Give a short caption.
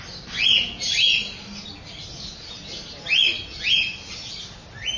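Canary calling: short, sharp chirps, mostly in pairs, about six in all.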